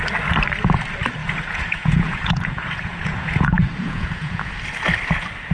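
River water lapping and splashing close to a camera held at the surface by someone floating downstream, with a low rumble and irregular small splashes and knocks against the housing, the biggest splash about three seconds in.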